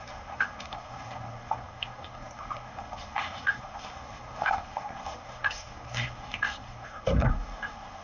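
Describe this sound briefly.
Home kitchen sounds: light clicks and taps of a wooden spoon against a ceramic pot.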